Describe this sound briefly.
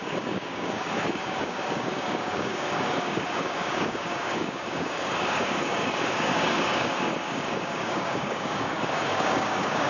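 Several motorcycles riding at speed, heard from on board one of them: engines running under a steady rush of road and wind noise.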